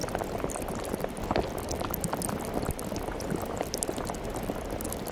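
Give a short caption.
Steady, dense crackling and bubbling of liquid without pauses.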